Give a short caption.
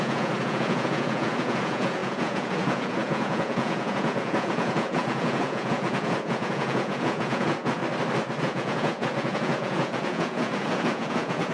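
A group of Sicilian street drummers, adults and children, beating large rope-tensioned wooden drums with sticks in a dense, continuous rolling rhythm.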